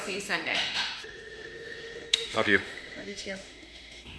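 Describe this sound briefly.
Soft, untranscribed voices.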